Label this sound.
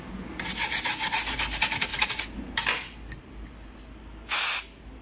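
brush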